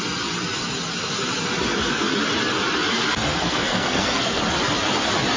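Boom Supersonic XB-1's three J85 jet engines running at high power on its takeoff roll: a steady roar and hiss that grows a little fuller about halfway through.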